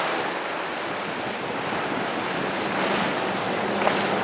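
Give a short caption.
Water rushing and wind on the microphone as a Scarab center-console boat runs past at speed, spray hissing off its hull.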